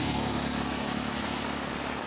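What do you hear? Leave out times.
Steady heavy rain falling.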